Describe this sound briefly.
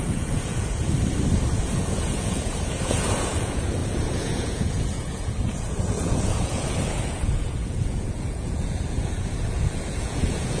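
Small sea waves breaking and washing up a sandy beach.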